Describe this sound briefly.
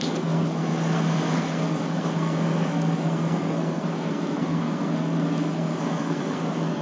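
Steady rushing of flowing river water with wind on the microphone, under a low steady hum.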